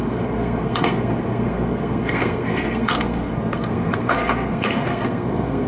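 Small plastic clicks and rattles as the opened plastic housing of a solar LED yard light is handled, with three sharp clicks standing out over steady background noise.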